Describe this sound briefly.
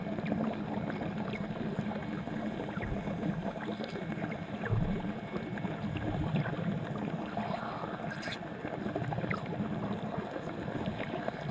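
Underwater wet arc welding.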